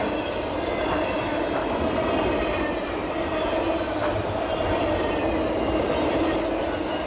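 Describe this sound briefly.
Autorack freight cars of a long train rolling steadily past, with continuous wheel-on-rail noise and faint high squealing tones that drift in pitch.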